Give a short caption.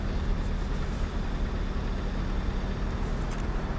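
Steady low background rumble and hum.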